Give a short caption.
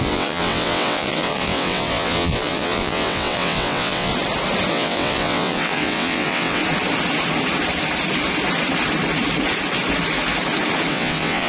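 Floodwater rushing and churning past a concrete bridge embankment: a steady wash of turbulent water.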